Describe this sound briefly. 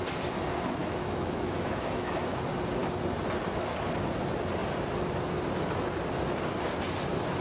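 Steady machinery din of a robotic layer depalletizing cell, with conveyors and industrial robot arms running, a rattling clatter and a faint steady hum tone.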